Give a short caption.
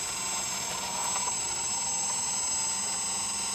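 Hydraulic pump of an RC Geesink Norba garbage truck model running with a steady high whine while the brass hydraulic cylinders cycle the packer plate through the hopper.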